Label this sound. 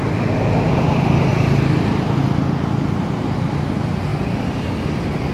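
vehicle engine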